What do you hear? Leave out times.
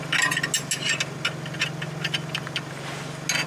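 Hand ratchet clicking in repeated short runs, with metal clinks, as it turns the screw of a C-frame ball joint press that is pushing a new ball joint down into a Toyota Tacoma's steering knuckle. A steady low engine hum runs underneath.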